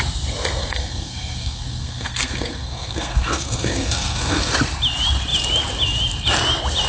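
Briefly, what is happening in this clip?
Pit bull swimming in a pond: faint dog breathing and soft paddling sounds.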